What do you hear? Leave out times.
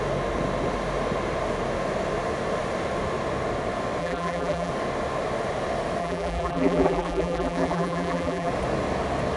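Wind buffeting the microphone in gusts over the steady low drone of a ferry's engines on its open deck.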